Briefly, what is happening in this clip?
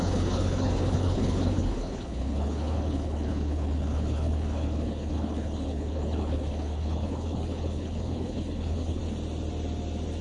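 Compact tractor engine idling.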